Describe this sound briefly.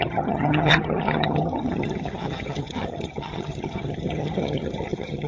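Scuba diver's exhaled air bubbling out of the regulator over a constant underwater rushing.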